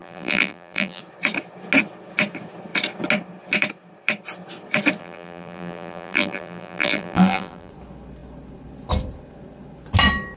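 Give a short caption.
Cleaver-style kitchen knife chopping cherry tomatoes on a wooden cutting board.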